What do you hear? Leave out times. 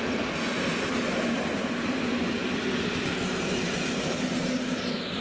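Railway passenger coaches rolling past close by, their wheels running steadily on the rails.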